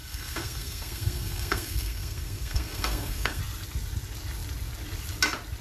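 Chicken pieces frying in their spice paste in a non-stick kadai, sizzling steadily while a silicone spatula stirs the mixture, with several sharp scrapes of the spatula against the pan. A steady low rumble runs underneath.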